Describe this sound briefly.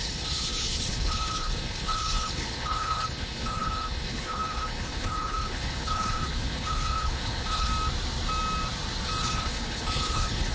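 Fire engine's back-up alarm beeping as the engine reverses.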